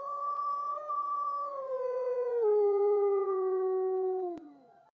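A wolf howling: one long howl that rises at first, holds, drops a step in pitch about two-thirds of the way through, then slides down and fades near the end.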